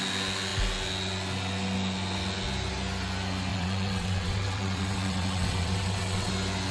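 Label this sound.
car polisher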